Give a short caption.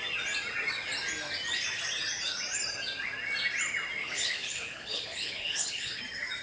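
Several caged songbirds singing at once: a dense, unbroken mix of fast, overlapping whistles and chirps.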